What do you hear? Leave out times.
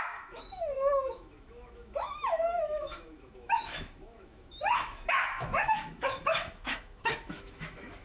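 West Highland white terrier barking at a cat it has seen outside.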